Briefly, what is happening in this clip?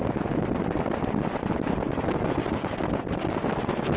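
Wind buffeting the microphone on a moving motorcycle, mixed with the ride's road noise: a dense, steady rush full of fine crackling that never lets up.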